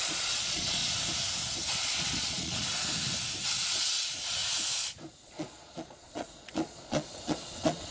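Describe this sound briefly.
Narrow-gauge steam locomotive.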